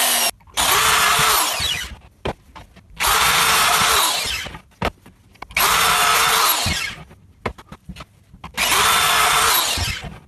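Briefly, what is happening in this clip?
Power drill with a stepped pocket-hole bit boring pocket holes through a Kreg jig into a birch plywood panel.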